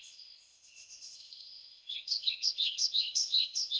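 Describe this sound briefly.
A songbird singing.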